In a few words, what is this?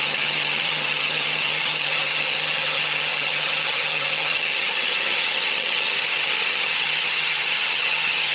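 blender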